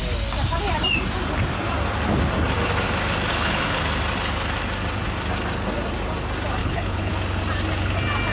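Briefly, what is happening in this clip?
Engine of a red double-decker bus running steadily.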